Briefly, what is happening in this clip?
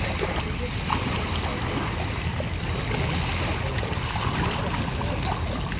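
Steady rushing noise of water and wind, strongest in the low range, with scattered faint ticks.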